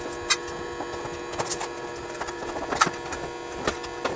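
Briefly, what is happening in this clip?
Scattered light clicks and knocks of square steel tubing being handled over a steady hum.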